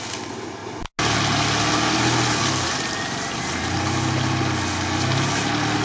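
Mitsubishi Pajero's engine running under load while stuck in swamp mud and pulling against a winch cable anchored to a tree, the revs rising and falling. The sound drops out for a split second about a second in, then comes back louder.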